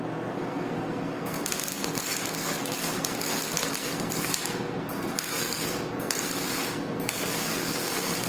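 Wire-feed welder arc crackling as plug welds are laid on a sheet-steel floor panel. It starts about one and a half seconds in and runs in stretches, broken by several short pauses as each weld is finished and the next begun. A steady hum runs underneath.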